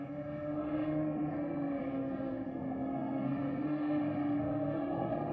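Racing car engine running at high revs: one steady note that grows louder about a second in, rises slightly in pitch, dips, then rises again.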